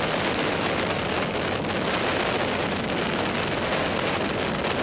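Bass boat under way: a steady, loud rush of wind and water noise with wind buffeting the microphone. It cuts off suddenly at the end.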